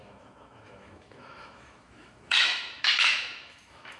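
Kali training sticks clacking together in a disarm drill: one sharp crack about two and a half seconds in, then two more in quick succession half a second later, each ringing briefly in the room.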